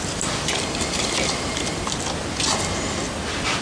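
Dry pieces of tree bark being handled and picked out of a plastic bucket: scattered light clicks, taps and rustles spread over a few seconds.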